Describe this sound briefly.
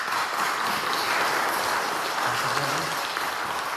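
A congregation applauding.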